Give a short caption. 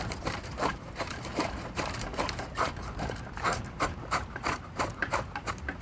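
Quick, irregular scraping and gritty patter of dry concrete mix and soil being worked in around the base of a wooden fence post.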